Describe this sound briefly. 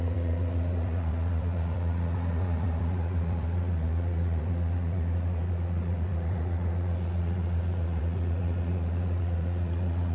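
Engine of a nursery work machine running steadily with an even, low hum.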